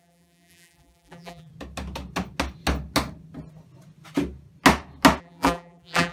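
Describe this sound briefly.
Hand woodworking.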